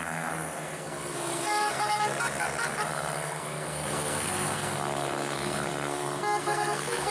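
Vehicle engines running, with a horn sounded in quick repeated toots in two spells, about a second in and again about six seconds in.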